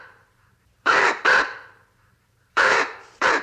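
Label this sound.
crow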